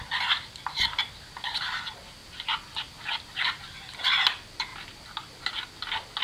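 Metal spoon stirring and scraping a thick paste of yogurt and ground spices around a bowl: a run of short wet scraping strokes, about three a second.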